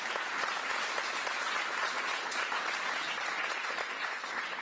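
Audience clapping steadily, a dense patter of many hands.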